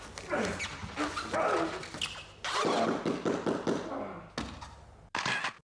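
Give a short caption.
Two grapplers struggling on a foam mat.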